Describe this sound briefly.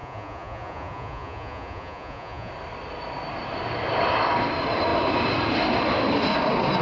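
Delta-wing military jet approaching and flying low overhead, its engine noise growing steadily from faint to loud, with a high whine over the rumble that sinks slightly in pitch as it draws level.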